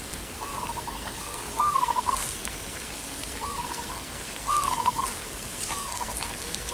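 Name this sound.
bird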